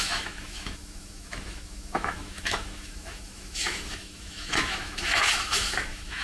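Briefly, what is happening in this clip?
Paperback book pages being leafed through and turned by hand: a string of irregular short paper rustles and flicks, a few louder than the rest.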